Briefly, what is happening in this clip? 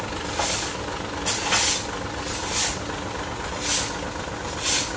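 Dump truck's diesel engine idling steadily with its tipper bed raised.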